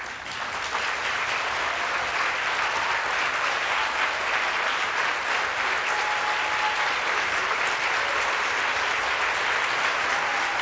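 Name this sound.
audience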